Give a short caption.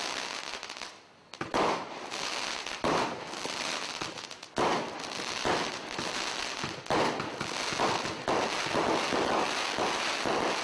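Black Cat Centurion 105-shot single-ignition firework cake firing shot after shot.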